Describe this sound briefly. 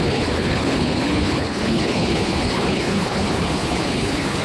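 Lionel O-gauge model trains running on tubular three-rail track.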